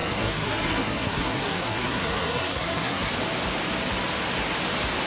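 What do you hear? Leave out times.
Steady rush of ocean surf breaking and washing up a sandy beach.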